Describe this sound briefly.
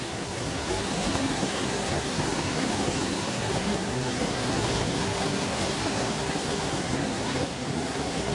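Steady rushing of a small creek waterfall pouring over a rock ledge into a churning pool, heard close up.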